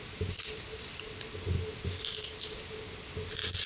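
Orange segment's thin membrane being peeled away from the juicy pulp by hand: about four short, wet tearing sounds, close up.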